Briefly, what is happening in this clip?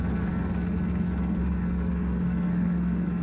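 Robinson R22 helicopter's engine and rotor running steadily, heard inside the cabin: a constant drone with a steady low hum.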